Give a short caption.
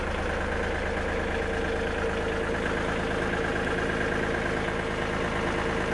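Yanmar CT226 full-crawler tractor's diesel engine idling steadily, heard from inside the cab.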